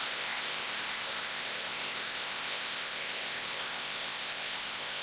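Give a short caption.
Tesla coil firing on a 12 kV 60 mA neon sign transformer: its sparks make a loud, steady hiss.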